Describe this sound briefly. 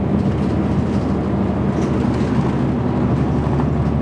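Inside a moving Iwasaki Bus: engine and road noise as a steady, loud drone.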